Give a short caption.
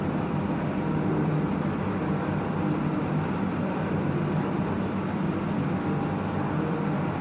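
CNC vertical machining centre milling aluminium with an end mill at high spindle speed, a steady cutting noise mixed with the spray of flood coolant, without a break.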